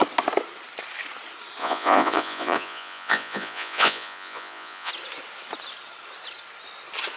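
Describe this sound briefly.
Short pieces of dead wood clattering and knocking together as they are rummaged in a bucket and laid among branches.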